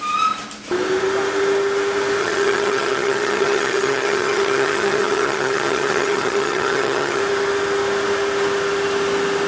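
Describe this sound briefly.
Drill press boring a wooden disc, with a dust-extraction hose sucking at the bit, running with a steady hum.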